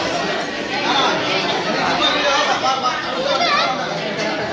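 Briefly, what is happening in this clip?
Many voices of women and children talking over one another at once.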